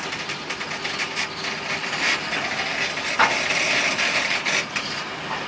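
Freight train's open-top coal cars rolling past: a steady rumble of steel wheels on rail, with scattered clicks and knocks as the wheels cross the rail joints, one sharper knock about three seconds in.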